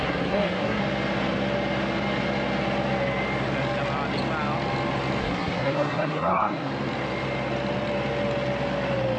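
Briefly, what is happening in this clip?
Compact farm tractor engine running steadily under load while its rear rotary tiller churns dry field soil.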